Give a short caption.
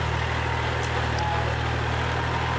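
Kubota L3608 tractor's three-cylinder diesel engine running steadily under load as its rear rotary tiller churns the soil.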